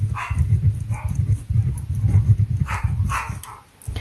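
Dogs barking in the background, making a racket: a handful of short barks over a continuous low rumble.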